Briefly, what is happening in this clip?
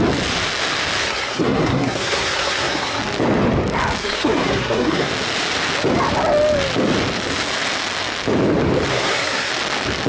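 Fireworks display.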